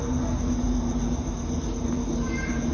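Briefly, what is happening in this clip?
Crickets trilling steadily in a high, pulsing tone, with a few sharp clicks and a faint low hum underneath.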